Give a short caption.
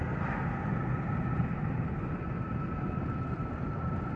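Car driving at highway speed, heard from inside the cabin: steady road and engine rumble.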